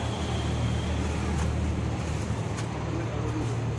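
Outdoor background noise: a steady low rumble with faint, indistinct voices.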